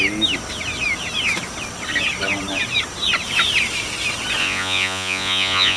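Chickens calling inside a coop: a steady string of short, high calls that fall in pitch, several a second, with a couple of brief low clucks.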